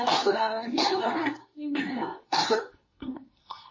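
Young women's voices and a cough, the voices fading away near the end.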